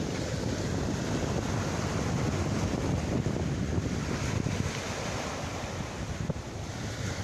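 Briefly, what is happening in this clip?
Small sea waves breaking and washing up over a sandy shore in a steady surf wash, with wind buffeting the microphone.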